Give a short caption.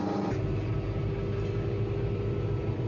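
Farm telehandler's diesel engine running steadily while driving, heard from inside the cab.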